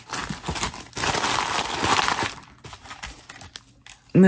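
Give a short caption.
Old paper bingo cards and a plastic zip-top bag of markers rustling and crinkling as they are handled in a cardboard game box. There are two long stretches of it.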